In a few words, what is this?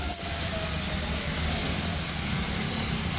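street traffic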